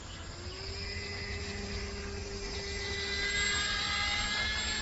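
Motor and propeller of a radio-controlled model trike in flight: a steady whine of several tones whose pitch rises a little and then falls as it passes.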